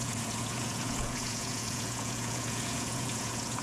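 Blackening-seasoned snapper fillets frying in hot olive oil in a pan: a steady hissing sizzle, with a low steady hum underneath and a brief thump about a second in.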